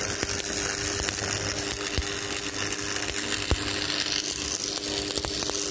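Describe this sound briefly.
Electric arc welding on steel reinforcing bar: the arc gives a steady, dense crackling hiss.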